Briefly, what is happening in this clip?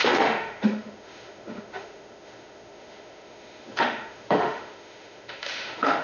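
Handling noise from a benchtop centrifuge's plastic housing being gripped and shifted on a wooden desk: scattered knocks, clunks and short scrapes.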